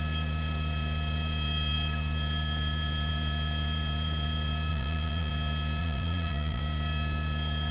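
A steady electrical hum in the broadcast audio, with several thin, constant high whining tones over it, unchanging throughout.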